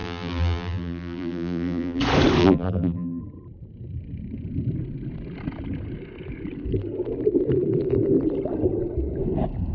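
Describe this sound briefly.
Splashes of swimmers jumping into the sea.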